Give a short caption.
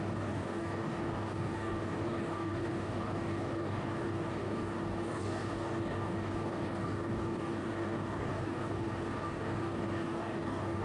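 Airbus A380's four Engine Alliance GP7200 turbofans at taxi idle: a steady rumble with a constant whine that holds the same pitch throughout.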